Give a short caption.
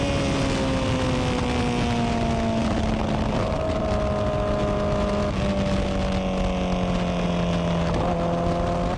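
Kawasaki ZX-10R four-cylinder engine running in first gear, its revs rising and falling slowly with the throttle.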